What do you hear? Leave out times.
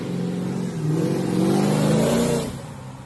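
Loud exhaust of a red Chevrolet Monte Carlo SS accelerating past.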